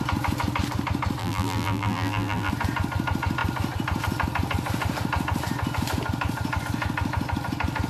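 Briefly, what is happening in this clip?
Kubota RT120 single-cylinder diesel engine on a two-wheel walking tractor, running steadily with a fast, even chugging beat.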